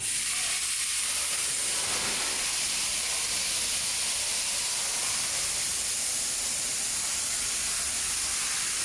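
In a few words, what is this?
hiss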